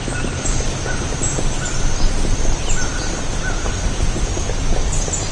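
Forest ambience: small birds chirping in short repeated calls over a steady high-pitched hiss and a low rumble.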